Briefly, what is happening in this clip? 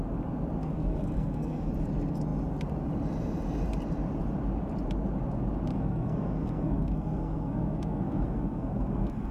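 Road noise inside a moving car: a steady low rumble of engine and tyres.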